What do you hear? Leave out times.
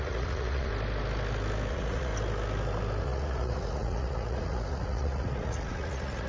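Komatsu D31P crawler bulldozer's diesel engine running steadily, a low even drone.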